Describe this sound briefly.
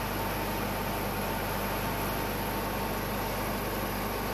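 Freshly rebuilt Kohler K532 two-cylinder cast-iron engine of a John Deere 400 garden tractor running steadily at idle.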